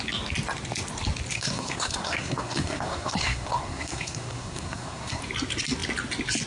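A small dog chewing and crunching a piece of food: faint, irregular crunchy clicks, with a short lull a little past the middle before the chewing picks up again.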